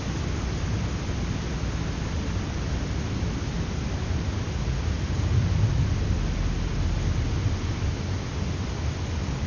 Tartak, Suwałki, Polen - Tartak, Wigry National Park - Meadow with crickets
Tartak - Meadow with crickets. [I used Olympus LS-11 for recording]